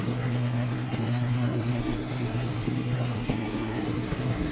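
Anyang horizontal CNC radial-axial ring rolling machine running as it rolls a red-hot ring: a steady low hum of constant pitch under a broad hiss.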